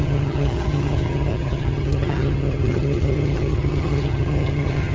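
Steady low machine hum, with a few faint clicks.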